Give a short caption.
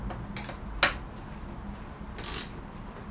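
A hand wrench tightening the bolts of a dirt bike's handlebar perch.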